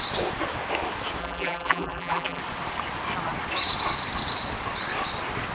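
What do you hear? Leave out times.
Dogs playing and wrestling on grass: a string of short, scattered scuffling and dog vocal sounds.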